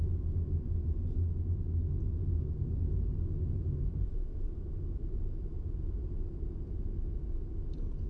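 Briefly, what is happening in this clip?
Steady low engine and road rumble heard inside a moving car's cabin, dipping briefly a few times.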